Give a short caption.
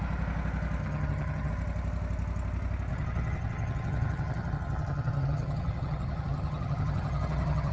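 Ditch Witch 1820 trencher's engine idling steadily.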